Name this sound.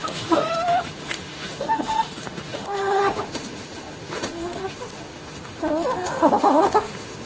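chicken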